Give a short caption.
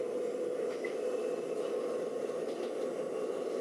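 Kobe Electric Railway electric train running, heard from inside the front car: the traction motors whine with a pitch that rises slowly as the train picks up speed, over the steady rumble of the wheels on the track.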